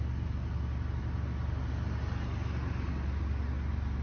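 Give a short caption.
Heavy truck engine running steadily with a deep, even hum.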